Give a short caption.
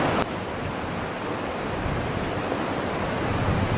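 Steady outdoor rushing noise, like wind on the microphone or running water, with no clear sound from the animals.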